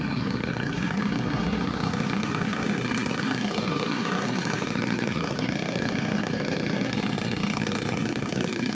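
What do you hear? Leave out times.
A piston engine running steadily at one speed close by, starting abruptly. Over it a fainter engine note slowly rises and falls in pitch as a propeller aircraft flies overhead.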